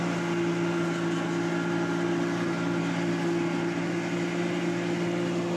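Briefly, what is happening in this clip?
Electric forage chopper (feed mill) running under load, driven by a 2.2 kW electric motor that is smaller than the usual 4 kW, chopping corn stalks and alfalfa hay.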